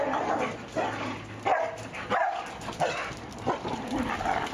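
Dogs playing rough together, a string of short barks and yips about once or twice a second.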